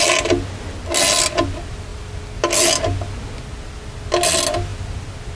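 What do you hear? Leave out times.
Hand socket ratchet tightening the clamp bolts of a skid plate, a burst of ratcheting clicks on each swing.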